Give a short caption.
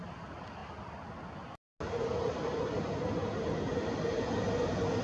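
Steady outdoor engine rumble with no clear rhythm or single event.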